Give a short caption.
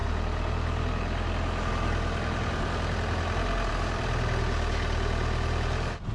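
Thai longtail boat's engine running steadily under way.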